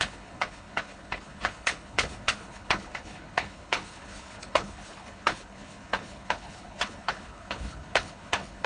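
Chalk clicking and tapping against a blackboard as characters are written: an irregular run of short, sharp ticks, about three a second.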